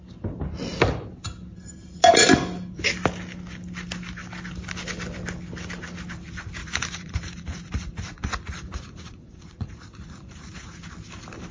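Plastic spoon stirring and scraping Bondo body filler and its cream hardener together on a paper plate: a soft, continuous scraping, with a short louder knock about two seconds in.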